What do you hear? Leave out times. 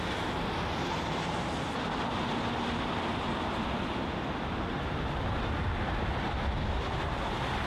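Steady rush of street traffic with wind buffeting the microphone.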